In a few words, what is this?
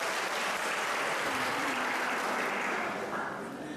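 applause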